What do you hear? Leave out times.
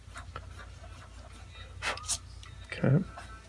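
Pen-style eraser (Tombow Mono) rubbing on toned sketch paper in short strokes to lift graphite, faint.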